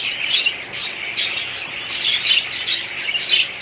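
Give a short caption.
Budgerigars chattering and chirping continuously, many birds at once, with a dense stream of short overlapping warbles and chirps.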